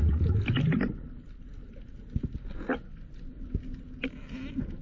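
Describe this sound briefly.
Muffled underwater sound.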